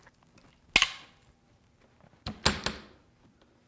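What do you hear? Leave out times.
Large hand cable crimper crimping a copper ring lug onto 4-gauge welding cable.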